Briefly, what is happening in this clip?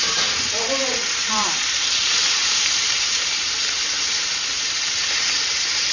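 Fish steaks coated in green masala sizzling in hot oil in a nonstick frying pan, with a spoon and a wooden spatula working in the pan.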